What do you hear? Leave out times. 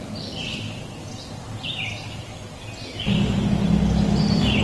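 Small birds chirping repeatedly in short calls throughout.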